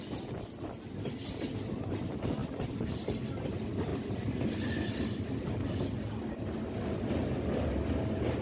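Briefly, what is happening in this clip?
Two electric multiple-unit (EMU) local trains passing each other on a steel truss bridge, heard from an open door of one of them.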